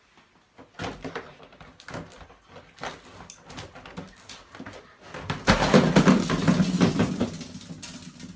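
German shepherd pouncing on and knocking around an empty cardboard box on a wooden floor: a run of knocks, taps and scrapes. The sounds are loudest and busiest about five and a half to seven and a half seconds in, then thin out.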